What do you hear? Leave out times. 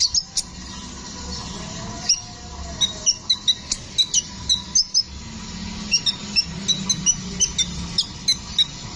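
Male Van Hasselt's sunbird ('kolibri ninja') singing: quick runs of short, sharp, high chirps and twitters.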